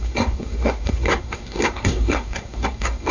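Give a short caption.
Close-miked crunchy chewing of keto gimbap rolled without rice: seaweed wrapped around carrot, raw cucumber and pickled radish.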